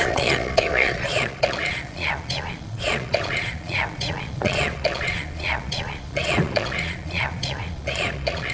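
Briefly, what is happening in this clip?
A horror-trailer whispering effect: many overlapping whispering voices, one sharp hiss after another, over a low steady rumble.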